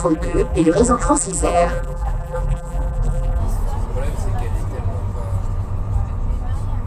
Agn s at work Notre Dame/Musée RadioFreeRobots